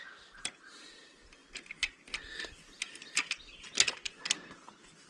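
Light, irregular metal clicks and taps as a valve spring compressor is fitted over the camshaft and rocker arm of a V8 cylinder head.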